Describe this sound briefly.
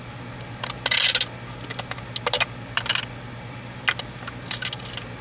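Irregular handling noises from framing work.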